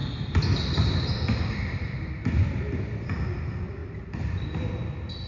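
Basketballs bouncing on a hardwood gym floor in irregular knocks, with short high sneaker squeaks from players cutting on the court.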